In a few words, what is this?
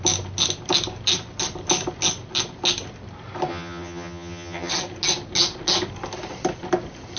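ratchet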